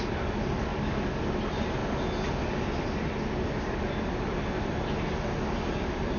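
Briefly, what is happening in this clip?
Inside a 2011 NABI 40-SFW transit bus under way: its Cummins ISL9 diesel engine and radiator fan running steadily, with the ZF Ecolife automatic transmission nearly silent.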